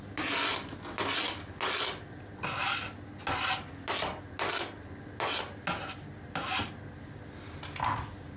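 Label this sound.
knife scraping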